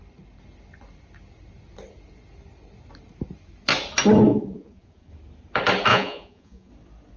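Small ceramic dishes handled and set down on a glass-topped table, with two short bursts of clattering about two seconds apart.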